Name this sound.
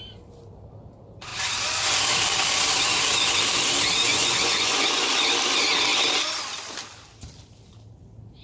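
pole saw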